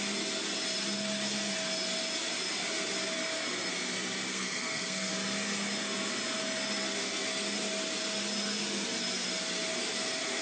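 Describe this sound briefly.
Shark Navigator upright vacuum cleaner running steadily while it is pushed back and forth over carpet: a constant rush of motor and airflow with a steady hum.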